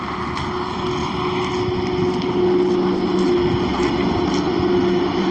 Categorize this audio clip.
Sound effects > Vehicles